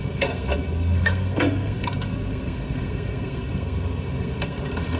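A few scattered metallic clicks and clinks of a wrench being fitted onto the bolts of a chipper shredder's steel blade side guard, over a steady low hum.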